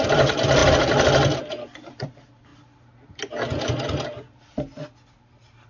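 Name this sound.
sewing machine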